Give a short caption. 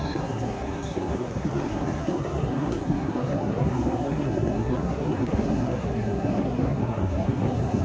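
Steady rumble of city street traffic mixed with wind on the microphone, with no distinct events.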